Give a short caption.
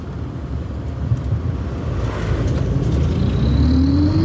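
Motor vehicle running, with a steady low rumble.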